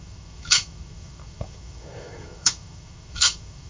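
Sharp metallic clicks from a QSP Penguin folding knife as its blade is worked open and shut by hand: one about a second in, a faint tick, then two more near the end.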